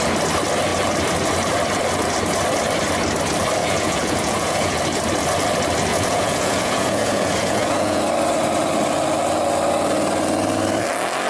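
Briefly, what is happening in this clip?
Supercharged engine of a custom 1951 Chevy pickup running loudly at idle.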